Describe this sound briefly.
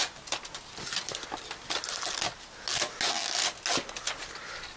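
Rigid clear plastic packaging being handled: a series of clicks and knocks as a GoPro camera in its mount is slid out of its clear plastic display case.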